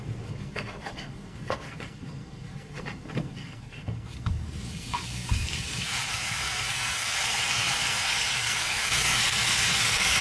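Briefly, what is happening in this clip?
A kitchen knife cutting raw beef on a wooden cutting board.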